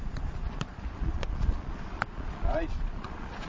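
A football being kept up between players: a string of sharp thuds of boots, knees and chests striking the ball, spaced roughly half a second to a second apart, with a brief shout from a player about two and a half seconds in.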